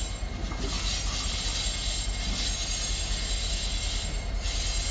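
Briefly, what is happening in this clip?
Union Pacific diesel-electric freight locomotive rolling slowly past at close range: a steady deep engine rumble with the sound of wheels on the rails.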